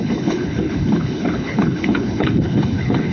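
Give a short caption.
Hobie Pro Angler 360 kayak moving through shallow water: steady low water noise along the plastic hull with many small clicks and knocks.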